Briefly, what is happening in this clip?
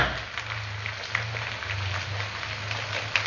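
Cabbage and eggs sizzling in a hot oiled wok.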